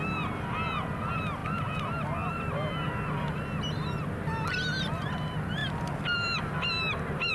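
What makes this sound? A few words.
goose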